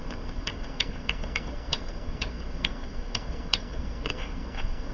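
Light, irregular clicking of a computer mouse and keyboard being worked, about four or five clicks a second and thinning out near the end, over a low steady hum.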